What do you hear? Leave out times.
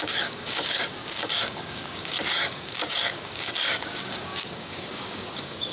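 Kitchen knife chopping leafy greens on a wooden cutting board.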